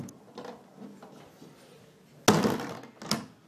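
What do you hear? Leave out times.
A door being handled and shut.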